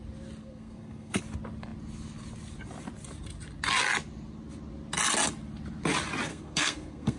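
Brick trowel scraping and scooping mortar off a spot board and spreading it along a course of concrete blocks: a series of short scrapes and clinks, the longest about three and a half seconds in.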